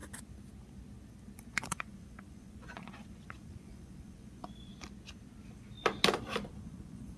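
Belt-driven Fanimation Brewmaster ceiling fan running very quietly with a faint steady hum. A couple of sharp clicks come about one and a half seconds in, and a louder cluster of clicks a little after six seconds.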